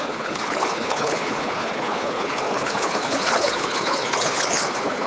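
Steady rush of a flowing creek, with brief splashes from a hooked brown trout thrashing at the surface.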